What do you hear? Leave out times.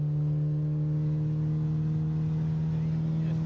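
Skoda Felicia 1.3 MPi four-cylinder engine, heard from inside the cabin while driving.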